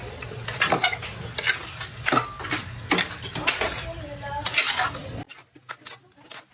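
Metal spatula stirring and scraping pieces of pork fat in a frying pan of bubbling sauce, with a sizzle under frequent clicks of metal on the pan. About halfway through, the sizzle cuts out suddenly, and only quieter spatula clicks and scrapes go on.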